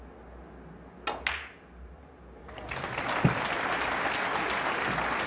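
Snooker cue striking the cue ball and the cue ball hitting the blue: two sharp clicks in quick succession. About a second and a half later a crowd starts applauding and keeps it up.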